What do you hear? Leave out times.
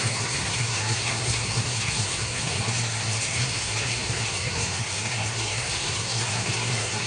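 Bathtub faucet turned on.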